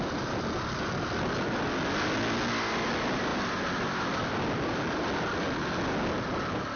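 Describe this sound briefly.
Enduro dirt bike's engine running hard and revving up and down as the bike is ridden along a bumpy dirt track, heard from a camera mounted on the bike.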